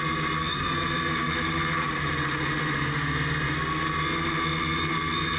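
Electric motors and propellers of a small camera drone, heard through its onboard camera: a loud, steady whine made of several tones, its pitch wavering a little about halfway through as the throttle shifts.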